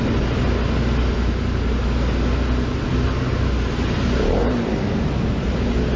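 Motorcycle engine running steadily as the bike rolls at low speed, a continuous low drone under road noise.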